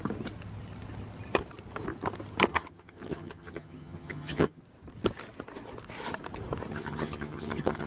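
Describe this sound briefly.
Handling noise from a rain-wet camera as it is moved about: irregular knocks, taps and rubbing on the body and microphone.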